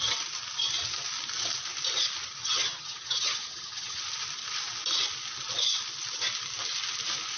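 Fried glass noodles sizzling in a wok on a gas stove while a metal spatula stirs and turns them, with irregular scrapes and clinks of metal on the pan. The noodles are already cooked and are being given a last toss before serving.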